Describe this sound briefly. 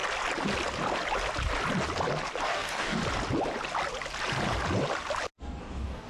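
Sea water splashing and churning as legs kick in shallow water, a continuous run of irregular splashes.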